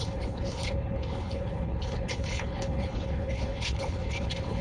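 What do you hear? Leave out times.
Steady low hum of a car cabin with a faint steady tone, overlaid by scattered small clicks and rustles of fries being eaten from a paper tray.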